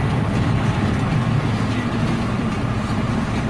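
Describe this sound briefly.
Mercedes-Benz Citaro C2 city bus idling at a standstill with a steady low engine hum.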